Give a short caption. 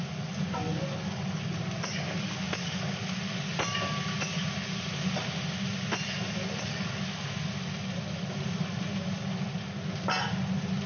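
Cucumber and long-bean pieces sizzling in oil in an aluminium kadai, under a steady low hum.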